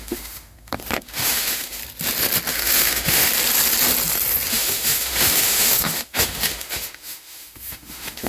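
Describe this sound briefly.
Handling noise: irregular rustling and crackling with many scattered knocks and clicks.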